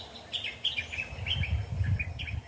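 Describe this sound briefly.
Wild birds calling with short chirps throughout.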